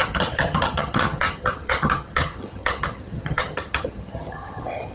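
A spoon knocking and clicking against the side of a plastic jug as pineapple juice is stirred: a run of irregular light clicks, a few a second.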